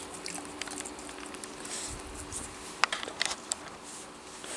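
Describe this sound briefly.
A dog sniffing and licking right at the microphone: soft wet clicks and rustling.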